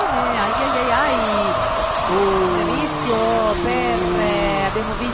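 Mostly commentators talking, over steady race-car noise from the track broadcast.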